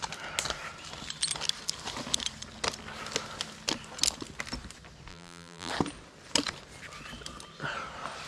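Irregular sharp clicks and light clinking of gear being handled, over a faint steady low hum.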